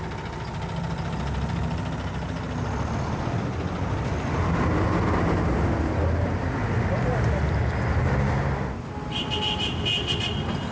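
City street traffic: cars and buses running in slow, dense traffic, a steady rumble that swells about halfway through. Near the end it gives way to a lighter sound with a few sharp clicks.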